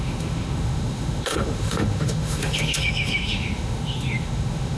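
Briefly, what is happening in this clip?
Small birds chirping in quick repeated phrases, in several bouts. Scattered sharp clicks and knocks from handling a soil trowel and pots.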